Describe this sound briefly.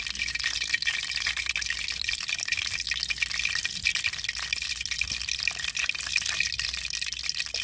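Dal pakora batter deep-frying in a kadai of hot oil: a steady sizzle full of fine crackling as more pieces are dropped in by hand.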